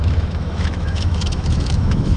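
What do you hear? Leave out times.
Aluminium foil crinkling in short spells as it is folded around a pan lid, over a steady low rumble.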